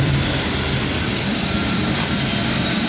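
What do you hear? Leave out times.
Clear plastic packaging crinkling and rustling as a cordless drill is unwrapped and handled in its cardboard box, with irregular knocks and crackles.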